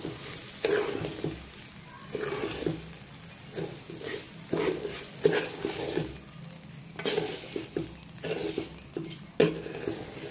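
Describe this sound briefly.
A metal spoon stirring raw rice frying in oil in a metal pot: repeated, irregular scrapes of the spoon through the grains and against the pot, over a steady frying sizzle.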